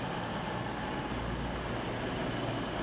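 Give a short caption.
Class 221 Super Voyager diesel-electric train running into the station past the platform, its underfloor diesel engines giving a steady low hum over the noise of wheels on rail.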